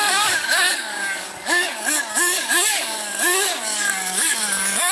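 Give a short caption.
Small nitro engine of a radio-controlled off-road buggy revving up and down under quick throttle blips.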